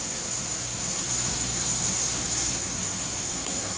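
Steady low hiss with a faint electrical hum and a thin high-pitched whine: background noise of an old broadcast recording, with no other clear sound.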